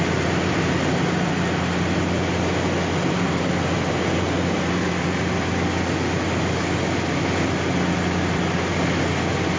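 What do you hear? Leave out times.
GE H80 turboprop engine and propeller of a DHC-3 Turbine Otter seaplane in flight, heard inside the cockpit as a loud, steady low drone over a rushing hiss.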